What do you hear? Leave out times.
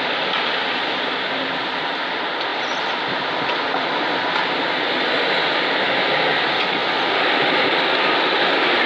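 Road traffic passing.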